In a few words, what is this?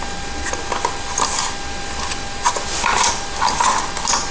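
toy car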